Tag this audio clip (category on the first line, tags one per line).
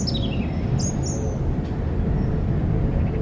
Soundscapes > Urban
ambience
birds